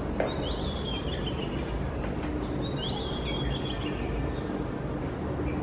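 A bird chirping the same short phrase twice, about two seconds apart: a high note followed by a run of notes falling in pitch, over a steady background hiss.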